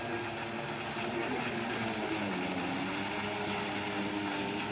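Jet ski engine running at speed as it passes close by, its pitch dropping about two seconds in, over a steady hiss.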